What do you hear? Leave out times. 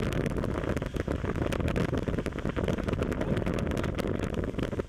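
Motorcycle riding noise: wind buffeting the bike-mounted microphone with constant crackling, over the motorcycle's running engine.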